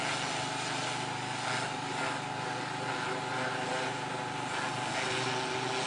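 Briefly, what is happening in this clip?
A petrol pressure washer running steadily: a small engine's even drone under a constant hiss of spray.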